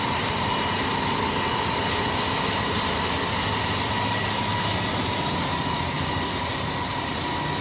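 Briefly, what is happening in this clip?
A homemade CNC diamond wire saw running while it cuts through a stone boulder with water cooling the wire. It makes a steady high whine over a broad rushing noise.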